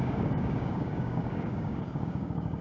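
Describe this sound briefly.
A 2013 Triumph America's 865cc air-cooled parallel-twin engine running as the bike is ridden, heard through the rider's helmet microphone.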